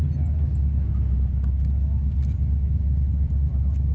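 Holden VH Commodore HDT Group 3's V8 engine and road noise heard from inside the cabin: a steady low drone at an even pace, with a few faint clicks.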